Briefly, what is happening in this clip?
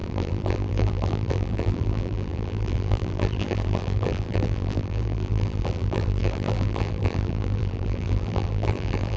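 A container freight train hauled by an EH500 electric locomotive runs past, its wheels clattering steadily over the rail joints.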